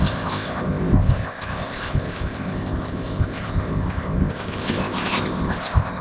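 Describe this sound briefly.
Steady drone of a passing motorboat's engine, with wind buffeting the microphone.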